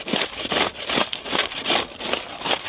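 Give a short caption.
Steel shovel scraping and scooping gravelly soil along the bottom of a footing trench, a dense crunching and grating of stones against the blade.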